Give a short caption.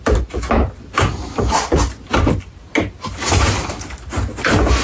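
Plastic slot-car track sections being handled and fitted together: a run of irregular clicks and clacks.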